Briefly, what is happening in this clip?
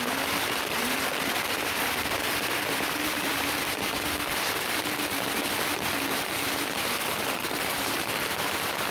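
Steady rain falling on a wet concrete rooftop and the leaves of potted plants, an even hiss throughout.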